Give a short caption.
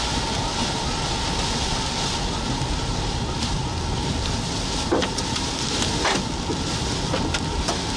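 Steady road and tyre noise inside a moving car, heard from the cabin, broken by a few sharp knocks from hailstones.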